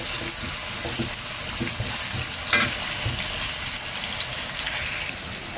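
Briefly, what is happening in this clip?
Diced carrots and potatoes frying in hot oil in a metal wok.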